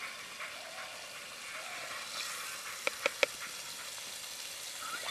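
Oil heating in a clay pot over a wood fire with a faint steady sizzle. About three seconds in come three short, sharp knocks as sliced green chilies and onion are tipped into the oil from a plastic plate, and the sizzle grows louder near the end as they begin to fry.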